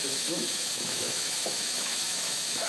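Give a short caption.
Steady hiss of pressurised air escaping from an experimental Professional Instruments 4R air bearing with carbon sleeves.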